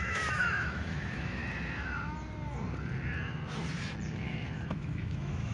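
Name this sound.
cat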